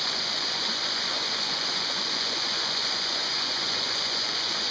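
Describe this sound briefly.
Waterfall pouring over rock, a loud steady rush of water that does not change.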